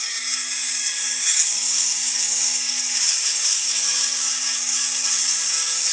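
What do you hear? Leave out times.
Desktop CNC router spindle running and milling into a wooden plaque: a steady whine with a hiss of wood cutting that swells and dips slightly as the bit moves.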